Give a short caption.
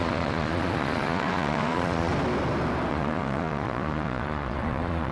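Heavy lorries' diesel engines running as they drive round a roundabout and pass close by, with tyre and road noise.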